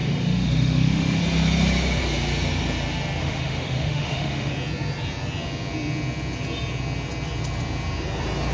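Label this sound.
vehicle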